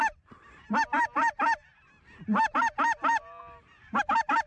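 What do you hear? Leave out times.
Goose call blown hard and fast.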